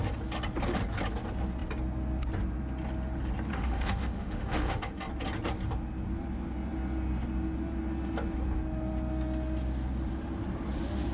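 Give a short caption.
Hydraulic excavator's diesel engine running under load, heard from inside the cab, with the hydraulic pitch shifting as the arm works.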